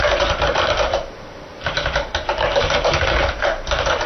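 Typing on a computer keyboard: a quick run of key clicks, with a short pause about a second in before the typing resumes.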